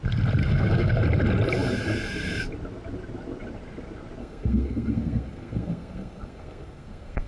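A diver breathing underwater through a scuba regulator: a loud burst of bubbling and hissing lasting about two and a half seconds, then a shorter rumble of bubbles about four and a half seconds in. A single sharp click sounds near the end.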